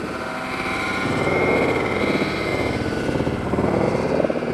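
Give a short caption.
Snowmobile's two-stroke engine running hard as the sled ploughs through a deep snow drift.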